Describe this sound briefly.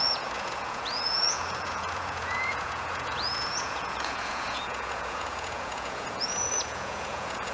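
Shepherd's whistle commands to a working sheepdog.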